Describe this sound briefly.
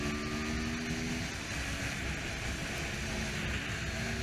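Yamaha YZF-R1 sportbike's inline-four engine accelerating hard.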